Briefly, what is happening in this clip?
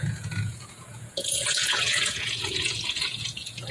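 Irregular kitchen handling sounds: short knocks and clatter of containers, with stretches of liquid running or being poured.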